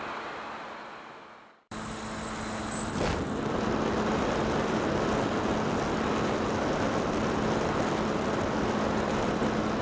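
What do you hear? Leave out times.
Airflow rushing over the on-board camera microphone of a Skyhunter FPV plane in flight, with a steady hum from its electric motor and propeller.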